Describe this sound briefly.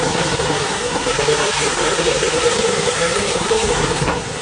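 Electric motor and propeller of an FPV model aircraft whining steadily, heard from the onboard camera, with wind rushing over the microphone.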